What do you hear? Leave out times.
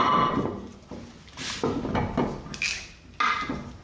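An alloy car wheel being fitted onto the hub studs and its lug nuts run on by hand: a series of metallic clunks and clinks.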